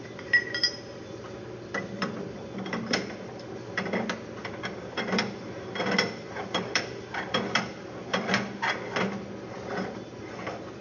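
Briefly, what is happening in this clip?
Metal parts of a commercial pasta extruder's die and cutter assembly clinking and knocking as they are handled, a rapid irregular run of clicks, over a steady hum.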